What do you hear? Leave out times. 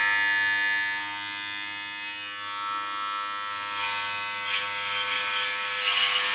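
Electric hair clippers switched on and buzzing steadily as they cut a man's hair very short, with irregular louder rasps as the blades pass through the hair.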